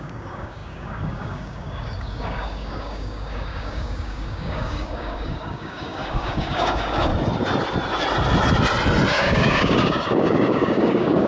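Gas turbine of a quarter-scale Yak-130 RC jet model in flight: a high whine over rushing jet noise that grows steadily louder as the jet approaches. It is loudest about nine and a half seconds in as it passes, the pitch sliding down, then eases off a little.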